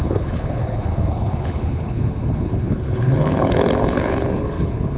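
A car engine running with a loud low rumble. About three seconds in it revs up in rising pitch, then drops back about a second and a half later.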